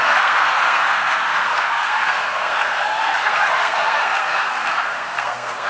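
A large audience breaks into laughter all at once, with a few scattered claps; the laughter stays loud and eases slightly near the end.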